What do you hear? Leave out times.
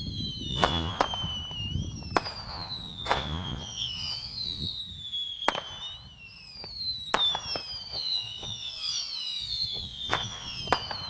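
Cosmic Moon Missile firework cake firing a long rapid string of whistling missiles.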